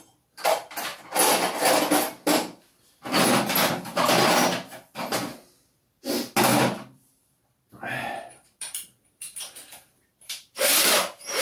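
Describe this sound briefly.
Irregular handling noises: a dozen or so short scrapes, rustles and clatters of objects being moved about, separated by brief pauses.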